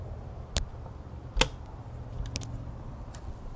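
A few short, sharp clicks and a knock from a fiberglass boat storage hatch and its stainless flush pull latch being handled, the loudest a little under one and a half seconds in.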